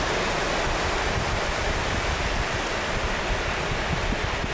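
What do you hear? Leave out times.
Steady rush of sea surf, with wind rumbling on the microphone.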